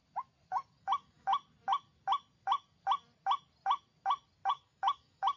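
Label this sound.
watercock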